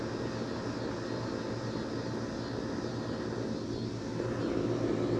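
A steady low mechanical drone with a constant low hum underneath, growing a little louder in the second half.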